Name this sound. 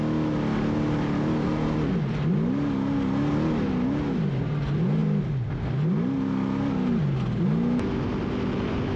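truck engine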